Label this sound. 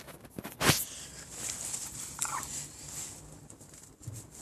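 handling noise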